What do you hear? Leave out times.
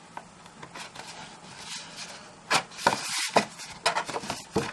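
Cardstock box lid being worked down over a tight-fitting base by hand: card scraping and rubbing against card in irregular bursts, with scattered taps and knocks from handling.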